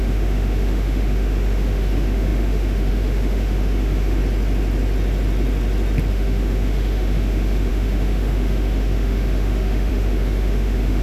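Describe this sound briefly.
Steady wind rumble buffeting the microphone.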